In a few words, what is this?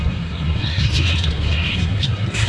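bird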